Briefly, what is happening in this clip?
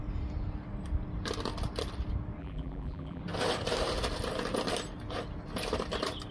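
Small pieces of scrap metal clinking and clattering as they are dropped and handled, in several short runs of clinks.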